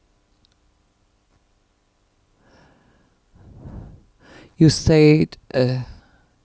Sound effects > Human sounds and actions
For free. I think i could do this.